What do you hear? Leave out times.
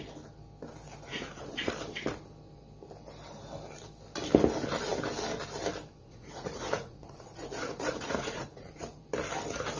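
Wire whisk stirring a dry flour mixture in a stainless steel bowl: uneven spells of scraping and swishing, the wires brushing against the metal.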